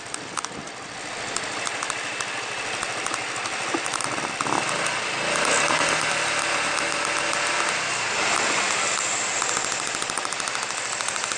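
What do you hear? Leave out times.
Traffic at a city road junction: cars passing.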